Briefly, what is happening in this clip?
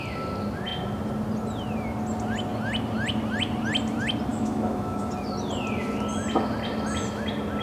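Songbirds singing: several clear downward-sliding whistles and a quick run of short descending chirps, over a faint steady hum.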